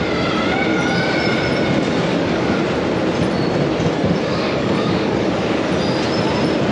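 Snow Jets funfair ride running at speed: a steady loud rumble of the ride's cars on their track, with a wavering high squeal that rises and falls.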